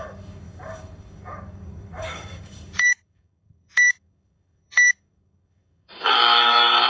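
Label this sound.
workout timer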